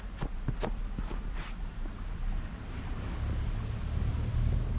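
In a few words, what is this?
wind noise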